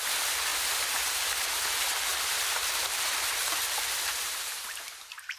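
Steady heavy rain that dies away about five seconds in, leaving a few scattered drips.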